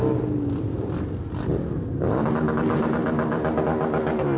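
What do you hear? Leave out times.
Several cruiser motorcycle engines running together and being revved again and again, their pitch rising and falling over a constant rumble.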